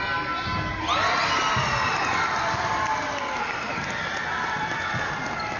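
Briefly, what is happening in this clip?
A basketball bouncing on a hardwood gym floor, heard as several scattered thuds, under continual crowd voices and shouting in a large echoing gym.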